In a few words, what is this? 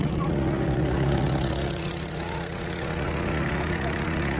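engine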